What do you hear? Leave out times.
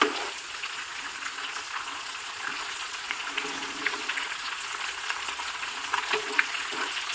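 Garlic cloves, ajwain, fenugreek seeds and cloves frying in oil over full heat: a steady sizzle with clicks and scrapes of a spatula stirring in the pan.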